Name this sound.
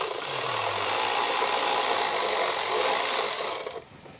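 cordless ratchet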